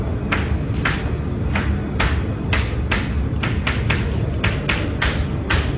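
Chalk writing on a blackboard: a quick, irregular run of sharp taps, about two or three a second, over a steady low room hum.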